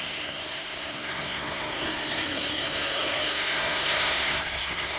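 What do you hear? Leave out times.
A 600-class radio-controlled model helicopter flies overhead, its rotor and drivetrain giving a steady high whine.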